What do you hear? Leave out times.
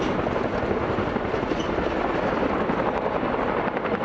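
Two CH-47 Chinook tandem-rotor helicopters flying low, giving a steady heavy rotor and turbine noise.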